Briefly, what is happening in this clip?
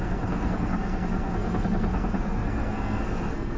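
Cat 953C track loader's diesel engine running steadily under work, its note dipping and rising slightly a few times. The muffler is broken.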